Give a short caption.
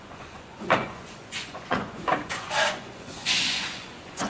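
Andrew Barclay 0-4-0 saddle-tank steam locomotive moving slowly with steam venting from its cylinders.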